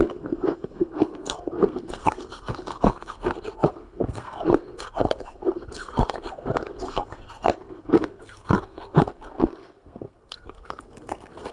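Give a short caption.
Close-miked crunching of a person biting into and chewing a clump of powdery frost ice.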